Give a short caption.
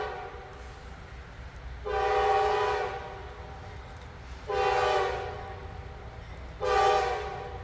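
Norfolk Southern freight's diesel locomotive air horn sounding the grade-crossing signal as the train approaches a road crossing.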